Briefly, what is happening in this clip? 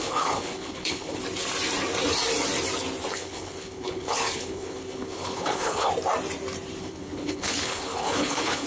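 A spoon stirring and scraping meat and masala in an aluminium pressure-cooker pot, with irregular knocks and scrapes against the metal over a faint sizzle of frying.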